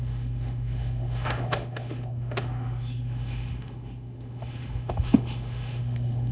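Hoover Convertible U4047 upright vacuum cleaner running while pushed over carpet: a steady hum with a few light knocks and clicks, the sharpest about four and a half seconds in.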